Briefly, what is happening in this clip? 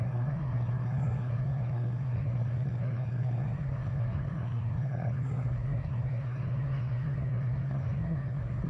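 Steady low drone of a passing 189-metre bulk carrier's engine, unchanging throughout, with a fainter hiss above it.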